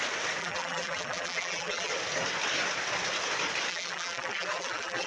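Hailstorm: a steady, dense clatter of hailstones and rain pelting down, made of countless small rapid impacts.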